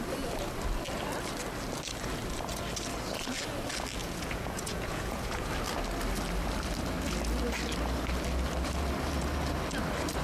Alt Madlitz, Deutschland - Seerundweg
sitting at the lake's shore